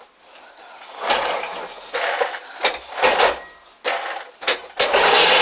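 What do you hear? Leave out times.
Piaggio moped engine being started: a few short bursts of cranking.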